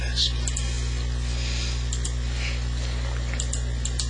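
Scattered clicks of a computer mouse and keyboard being worked: a few about half a second in and a cluster near the end, over a steady low electrical hum.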